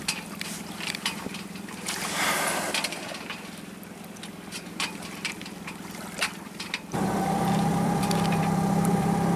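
A boat engine running steadily, with water splashing and slapping against the hull. About six and a half seconds in, the engine sound jumps suddenly louder, with a steady whine over the hum.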